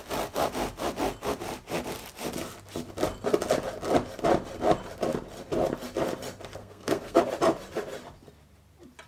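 Bread knife sawing back and forth through the baked crust of a sourdough focaccia, down to a wooden chopping board: quick rasping strokes, several a second, that stop about seven and a half seconds in.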